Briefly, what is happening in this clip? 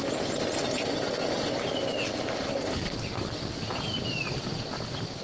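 Rural outdoor ambience.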